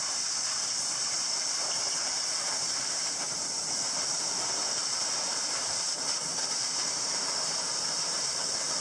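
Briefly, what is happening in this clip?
Cutting torch hissing steadily as it burns out the steel center of a sprayer wheel rim.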